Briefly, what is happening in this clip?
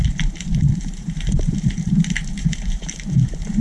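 Underwater sound picked up by a diver's GoPro: irregular low, muffled thumps and swells of water moving against the camera as the diver swims, with faint scattered crackling clicks throughout.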